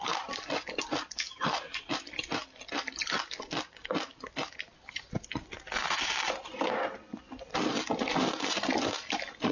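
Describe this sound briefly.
Close-up crunching and chewing of frozen matcha shaved ice: a rapid, continuous crackle of ice breaking between the teeth, with clusters of louder bites.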